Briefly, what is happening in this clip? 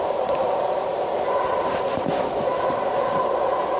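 Russian hounds giving tongue in full cry on a hare's trail, their baying blending into one continuous pitched chorus that swells and fades.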